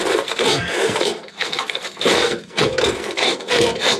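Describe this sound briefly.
Handheld electric concrete cut-off saw running steadily under load as it wet-cuts through old, thick basement floor concrete.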